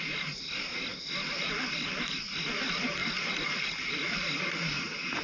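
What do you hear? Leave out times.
Crickets and other night insects chirping steadily in a continuous high-pitched chorus.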